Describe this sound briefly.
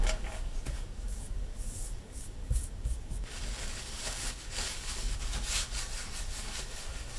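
Repeated scrubbing strokes of a hand wiping the stovetop surface.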